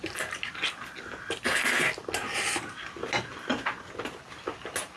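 A loud wet slurp of noodles in spicy sauce about two seconds in, among close, wet chewing and lip-smacking clicks.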